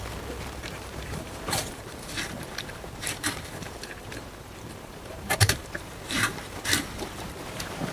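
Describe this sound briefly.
A goat biting and chewing a piece of raw pumpkin.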